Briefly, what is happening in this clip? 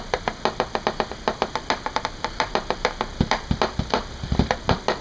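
Fingertips tapping on a clear textured plastic sheet.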